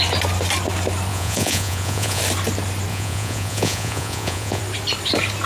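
Scattered light knocks and clatter of dry bamboo poles and panels being carried and set down, with a sharper double knock about one and a half seconds in.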